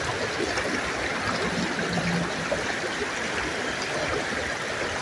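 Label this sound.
river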